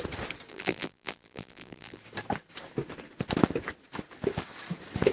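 Split firewood knocking and clattering as sticks are dropped and stacked into a small cast-iron stove's firebox, in an irregular run of short wooden knocks.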